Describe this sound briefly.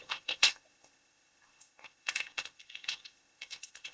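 Hand assembly of a plywood jig: rapid irregular small clicks and rattles of T-bolts, washers and plastic star knobs being fitted and the plywood pieces being handled.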